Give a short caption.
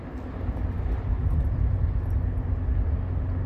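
Low rumble with a faint steady hum from the Canadian Coast Guard icebreaker Griffon's engines as the ship passes.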